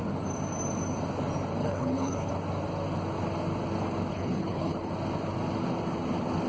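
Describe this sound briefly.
Scania DC9 nine-litre five-cylinder diesel engine of a run-down Scania K230UB city bus, heard from inside the cabin.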